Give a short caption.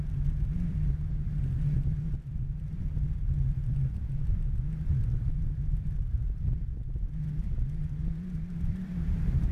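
Wind rushing over the microphone and road rumble from riding along a paved road, over a steady low hum that never lets up.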